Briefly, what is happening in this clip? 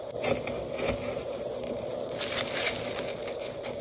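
Clear plastic wrapping crinkling and rustling as a ceramic spoon rest is unwrapped.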